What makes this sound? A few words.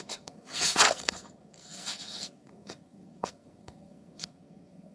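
clicks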